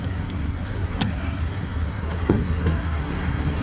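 A steady low rumble with a few small, sharp clicks as an Allen key turns small screws into a car's hood panel.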